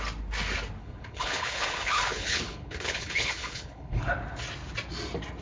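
Aluminum foil crinkling and rustling in irregular bursts as gloved hands press it down inside a plastic storage tub, with a soft knock about four seconds in.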